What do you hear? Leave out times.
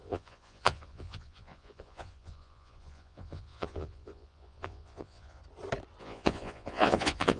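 Irregular clicks, knocks and rattles of hands working at the plastic dashboard trim and switch connectors under a steering column, unclipping parts.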